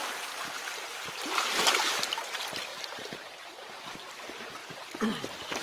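Small waves of Lake Superior washing and lapping onto a cobble beach, with scattered clicks and crunches of stones underfoot as someone walks along the shore. Near the end, a short low vocal sound is the loudest thing.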